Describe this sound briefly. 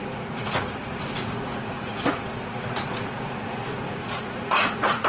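Kitchen knife cutting a red onion on a cutting board.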